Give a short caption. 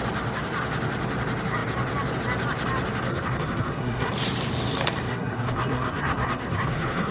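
Coloured pencil shading on paper: faint, quick back-and-forth scratching strokes.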